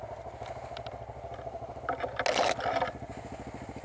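Dirt bike's single-cylinder engine idling with an even, steady beat. About two and a half seconds in there is a brief, loud burst of noise.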